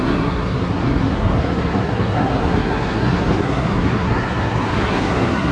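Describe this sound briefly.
Ocean surf breaking and washing up a sandy beach in a steady rush.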